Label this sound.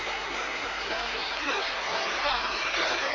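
flowing water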